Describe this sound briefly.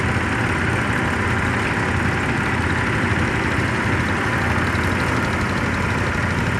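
Engines of several vintage garden tractors running steadily as they drive together, the tractor being ridden loudest.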